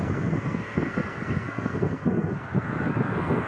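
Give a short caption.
Road traffic on a two-lane highway: cars and motorcycles passing one after another, each swelling and fading as it goes by.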